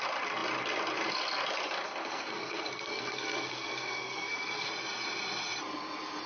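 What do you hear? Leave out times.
Drill press running, its twist bit cutting pin holes in the steel handle of a forged knife blade lubricated with cutting oil.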